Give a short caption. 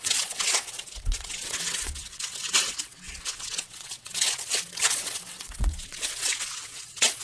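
Foil trading-card pack wrappers crinkling and tearing as packs are ripped open and handled, a busy, ragged rustle that runs on without pause. Occasional low thumps come through under the rustle.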